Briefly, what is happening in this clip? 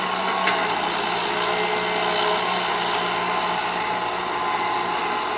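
Hitachi EX120 hydraulic excavator's diesel engine running under load as it digs and swings, with a steady hydraulic whine that shifts slightly in pitch.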